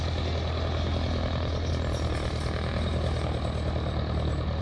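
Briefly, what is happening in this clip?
De Havilland Tiger Moth's Gipsy Major four-cylinder engine running at low power as the biplane taxis, a steady low drone.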